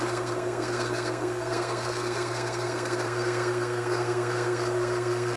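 Benchtop drill press running and drilling a 3/8-inch hole through a metal brake pedal part, the bit following a pilot hole. It gives a steady motor hum with cutting noise that stops suddenly just before the end.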